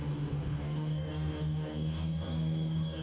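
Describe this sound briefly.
Tricopter's electric motors and propellers whining in flight, heard from the craft's onboard camera. The pitch dips and rises a few times with the throttle.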